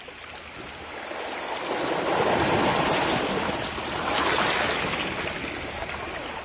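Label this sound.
ocean waves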